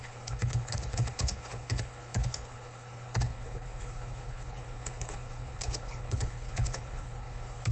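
Computer keyboard typing: scattered keystrokes in short runs with pauses, the sharpest about three seconds in and again near the end, over a steady low hum.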